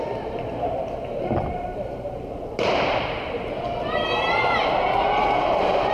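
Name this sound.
starting pistol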